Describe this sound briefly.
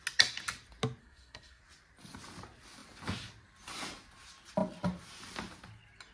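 Scattered wooden knocks, clicks and rubbing as a wooden doghouse is handled and worked on.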